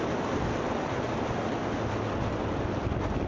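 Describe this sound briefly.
Riding motorcycle: a steady rush of wind over the microphone.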